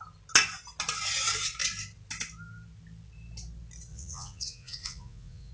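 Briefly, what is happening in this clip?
Chicken simmering in broth in a steel pot, with about seven sharp metal clinks against the pot and several short watery bursts of bubbling, over a low steady rumble.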